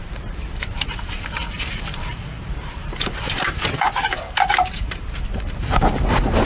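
Hand-work noise in a car's engine bay: rustling and handling, with a quick cluster of sharp clinks about three to four seconds in, and more rummaging near the end.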